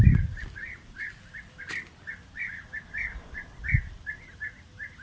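A bird chirping over and over in short, even calls, about three or four a second, with a low bump at the very start.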